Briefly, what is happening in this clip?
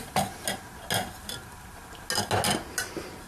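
A handheld dissolved-hydrogen meter being handled and dipped into a plastic cup of water: a string of light knocks and clicks, the probe and the meter's casing tapping against the cup.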